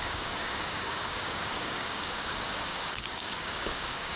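Waterfall rushing steadily, with a single sharp click about three seconds in.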